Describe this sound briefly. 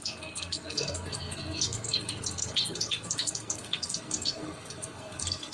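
Hot oil in a kadai sizzling and crackling as fresh strands of sev (gram-flour noodles) are pressed into it, with dense irregular pops throughout.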